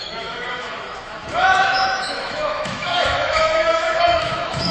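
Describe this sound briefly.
A basketball is dribbled on a hardwood gym floor in repeated bounces, with players and spectators shouting and the sound echoing around the gym.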